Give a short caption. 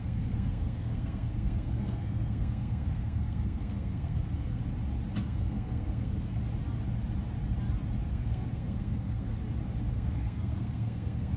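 Cabin noise inside a Boeing 777-300ER on the ground: a steady low rumble from its GE90 engines running at low power, holding even without building up for takeoff.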